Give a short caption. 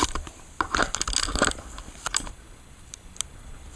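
Handling noise.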